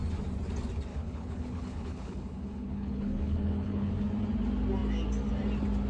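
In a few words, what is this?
bus engine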